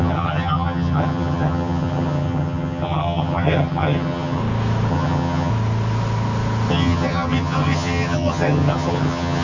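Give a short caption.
Motorboat engine running steadily at cruising speed, a constant low drone, over the rush of wind and water past the hull.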